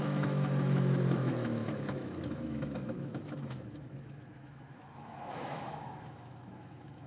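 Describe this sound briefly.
Nissan Maxima's VG V6 engine running loud and steady at high revs, heard from inside the cabin.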